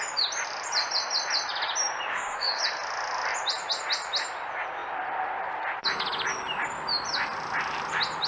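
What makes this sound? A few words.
bird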